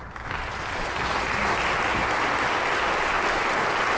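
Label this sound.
applause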